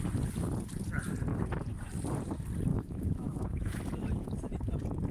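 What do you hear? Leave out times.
Wind buffeting a phone's microphone, with water sloshing and splashing as people wade through waist-deep sea.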